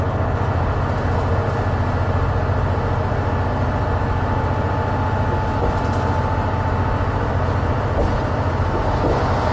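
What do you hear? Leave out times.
New Flyer DE60LF hybrid articulated bus under way with its Caterpillar C-9 diesel and GM-Allison EP50 hybrid drive running.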